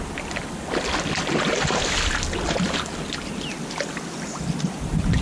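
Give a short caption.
Water splashing and sloshing at the bank as a hooked channel catfish is played in close to shore, with irregular sharp splashes and clicks clustered in a few bursts.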